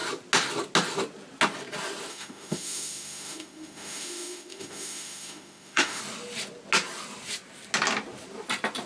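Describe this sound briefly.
A bone folder rubbed and pressed over paper glued to an MDF board, burnishing it down. It gives irregular sharp clicks and taps with stretches of soft scraping.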